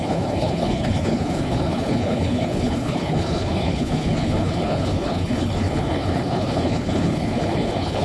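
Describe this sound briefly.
Freight train's empty flat wagons rolling past.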